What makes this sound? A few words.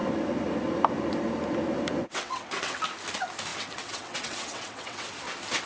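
puppies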